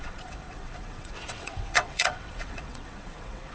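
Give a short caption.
Plastic wiring-harness connectors clicking and rattling as a plug is worked into the power socket on the back of a car multimedia head unit. There are small ticks throughout, with a few sharp clicks.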